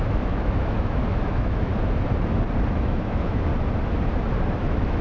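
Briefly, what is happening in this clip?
Jog Falls in heavy monsoon flow, a steady rushing of falling water that does not change, heaviest in the low end.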